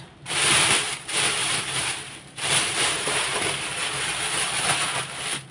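Thin plastic shopping bag rustling and crinkling as it is handled, in two long stretches with a short break between.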